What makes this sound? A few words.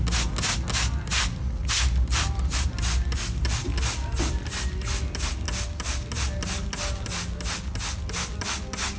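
spray bottle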